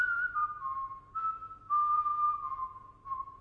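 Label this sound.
whistling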